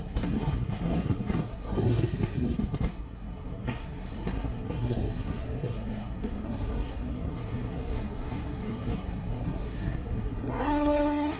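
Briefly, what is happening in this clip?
A moving train at a railway platform.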